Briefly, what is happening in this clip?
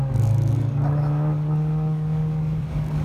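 Turbocharged 2.0-litre four-cylinder engine of a VW GTI Mk7, fitted with a Golf R turbo, running hard in third gear, heard from inside the cabin.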